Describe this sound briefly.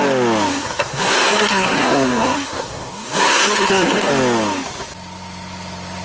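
Lamborghini Aventador's V12 engine with a Novitec exhaust, revved hard while standing: a run of quick blips rising and falling.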